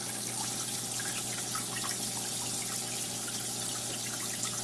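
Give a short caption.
Water trickling and dripping in a planted paludarium: a steady watery hiss full of small irregular drips, over a steady low hum.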